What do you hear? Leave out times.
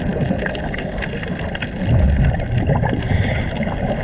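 Scuba diver's breathing heard underwater.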